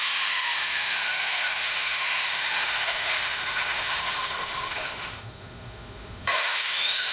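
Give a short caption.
Circular saw ripping a 2x4 lengthwise: the motor's whine sinks steadily in pitch as the blade works along the board.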